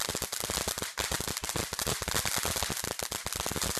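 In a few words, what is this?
firework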